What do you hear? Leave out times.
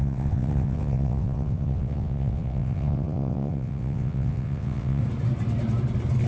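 Engines of custom hot rods and lowered classic pickups running at low speed as the vehicles drive slowly past one after another, a steady low engine note throughout.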